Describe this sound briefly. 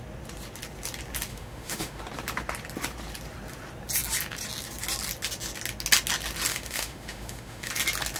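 Foil trading-card booster pack wrapper crinkling and tearing as it is opened by hand, with cards handled in between.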